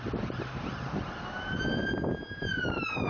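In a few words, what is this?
siren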